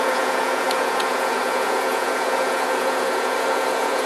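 Steady low hum with an even hiss, unchanging throughout.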